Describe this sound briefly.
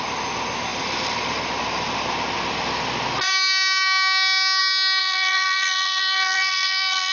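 Diesel-electric locomotive (Thai SRT Alsthom ADD 4402) pulling a train out of a station, its engine running with a steady rumble that grows slowly louder as it approaches.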